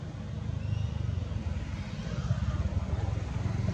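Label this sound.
vehicle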